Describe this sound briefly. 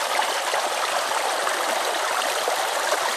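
Small forest brook babbling over stones and a little cascade.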